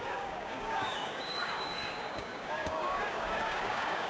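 Boxing arena crowd: a steady din of many voices with scattered shouts. A single high whistle starts about a second in and holds for over a second, and a few sharp knocks come through.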